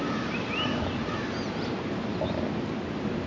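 Several short bird chirps and twitters over steady outdoor background noise.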